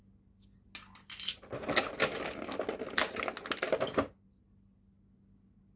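Dense clattering and crinkling of a thin plastic packaging tray as a small toy part is pulled out of it. It lasts about three seconds, starting about a second in.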